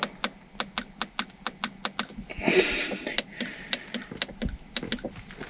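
Small buttons on a dash cam pressed in quick succession, about four clicks a second, stepping through the clock setting. There is a short breathy rustle about halfway through.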